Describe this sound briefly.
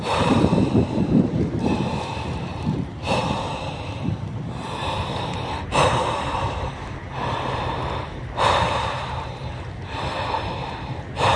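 A person breathing heavily and rhythmically.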